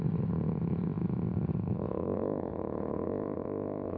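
Automatic scooter engine running while riding, a steady note that drops abruptly about two seconds in and then climbs again.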